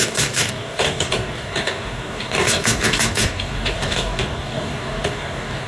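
Fingers tapping and clicking on a Commodore Amiga A500 keyboard: a quick run of clicks at the start, a denser cluster around the middle, and a few scattered taps, done to provoke a suspected bad connection behind its flashing Caps Lock error.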